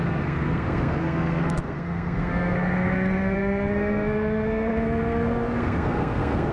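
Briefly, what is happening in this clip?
Motorcycle engine pulling at highway speed under heavy wind rush. The engine note holds steady and sags slightly.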